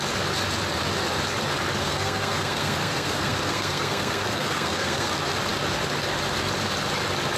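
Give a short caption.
Fish and vegetable tagine simmering in a pan: a steady bubbling and sizzling.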